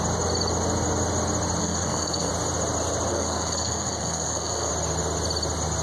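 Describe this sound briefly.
Crickets trilling steadily at a high pitch.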